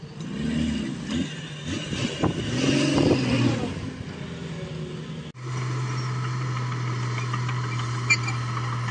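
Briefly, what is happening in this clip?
Heavy diesel machinery engines running.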